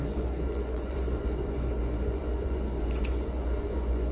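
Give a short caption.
Small fly-tying scissors snipping off material ends at the fly's head: a handful of sharp, short clicks spread out, with a few in quick pairs. A faint steady hum lies underneath.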